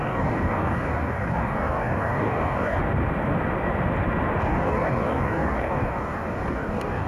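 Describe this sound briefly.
Airbus A321 jet engines spooling up.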